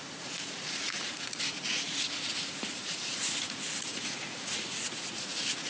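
Soft footsteps and clothing rustle as a person gets up from kneeling and walks away, over a steady room hiss with a faint hum. A few sharp light clicks are scattered through it.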